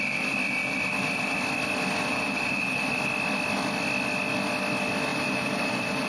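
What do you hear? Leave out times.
E61-group espresso machine's pump running steadily under load while pulling an espresso shot.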